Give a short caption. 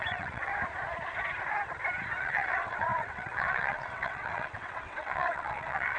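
Flock of brent geese calling together, many short overlapping calls running on without a break.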